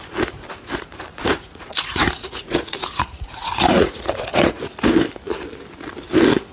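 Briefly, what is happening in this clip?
Close-miked crunching of ice cubes being bitten and chewed.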